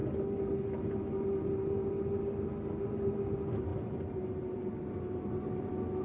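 Forklift running, heard from the driver's seat: a rough, steady engine noise with a strong, steady whine over it.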